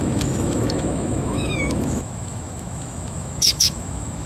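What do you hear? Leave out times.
Small kitten mewing.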